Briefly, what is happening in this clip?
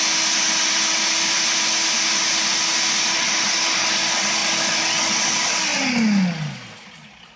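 Ninja countertop blender running at full speed through a thick green vegetable shake.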